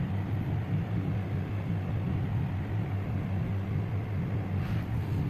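A steady low hum that runs unchanged throughout.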